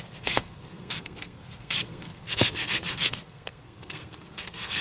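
Wooden dowel being pushed and twisted into a packed snowman, making faint, irregular short crunching and scraping strokes in the snow.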